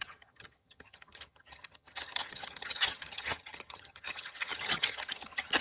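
Foil wrapper of a Pokémon Unified Minds booster pack crinkling and tearing as it is ripped open by hand. It is loudest from about two seconds in until near the end, after a few light clicks and rustles.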